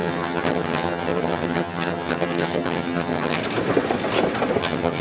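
Moving steam-hauled train: a steady rumble of wheels on rail with scattered clanks and knocks from the running gear.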